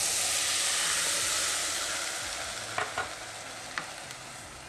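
Chicken stock poured into a hot pot of toasted couscous hisses loudly the instant it hits, and the sizzle dies down slowly as the pot cools. A spatula stirring the pot taps it a few times near the end.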